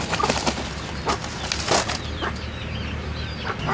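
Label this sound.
chicken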